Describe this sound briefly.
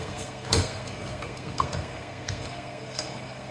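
Scattered small clicks and taps of a memory card being handled and plugged in at the side of a laptop.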